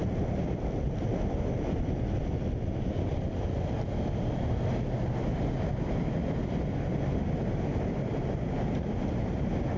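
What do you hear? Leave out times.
Suzuki GSX1400 motorcycle cruising at a steady motorway speed, heard from a bike-mounted camera: a loud, even rush of wind on the microphone over the inline-four's engine and road noise.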